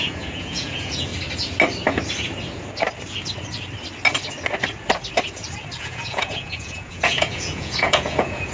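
Scattered metallic clinks and clicks of an adjustable wrench on the scooter's rear hub axle nuts, with short bird chirps in the background.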